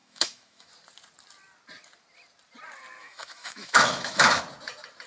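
Oil palm fresh fruit bunches hoisted onto a wooden-sided truck bed: a sharp tap near the start, then a heavy double thud with rustling about three and a half seconds in as a bunch lands on the load.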